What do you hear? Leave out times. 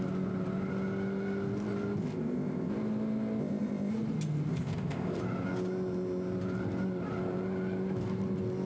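Schäfer Mini Clubsport's engine heard from inside the cabin at full racing pace. Its pitch climbs slowly under load and drops sharply at each of several gear changes.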